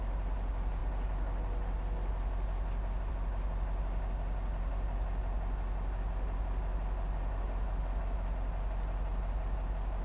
Heraklion Airport, Heraklion, Crete, parking lot for buss - lows of a bus
vacationer getting on coach buses. asking the drivers to which hotels they are going. people walking in front of the microphones, gating the high frequencies. interesting, human high pass filter. full low end coming from the bus engine